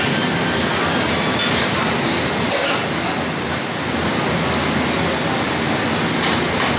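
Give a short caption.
Gas wok burner running with a steady rush under a steel wok of squid simmering in sauce. A metal ladle clinks and scrapes against the wok as it is stirred.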